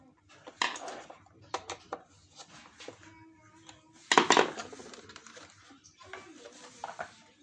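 Hard plastic parts of a Samsung canister vacuum cleaner clicking and clattering as it is taken apart with a screwdriver, with a louder clatter about four and a half seconds in.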